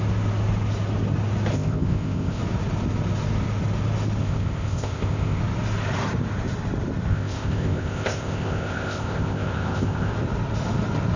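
Steady low drone of road and engine noise inside a moving car's cabin, with a faint regular high ticking beat over it, about twice a second.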